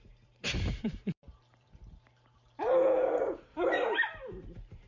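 A short, loud knock or rub about a second in, then two drawn-out voiced calls, the second falling in pitch at its end.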